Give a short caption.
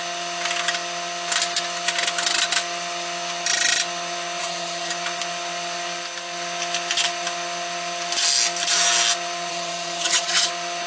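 Tools at work on a steel snowplow blade while wing extensions are bolted on.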